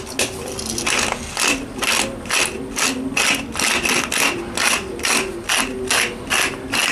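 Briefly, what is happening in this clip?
Wooden pepper mill being twisted to grind pepper, its grinder making short ratcheting crunches.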